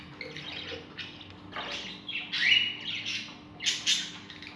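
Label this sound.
budgerigar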